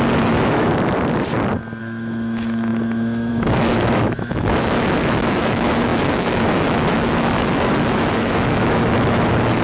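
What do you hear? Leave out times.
Onboard sound of a radio-controlled biplane in flight: loud wind rush over the microphone with the motor and propeller's steady drone.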